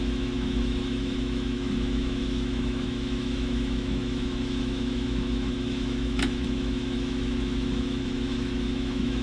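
Steady mechanical hum with several held tones, and a single light click about six seconds in.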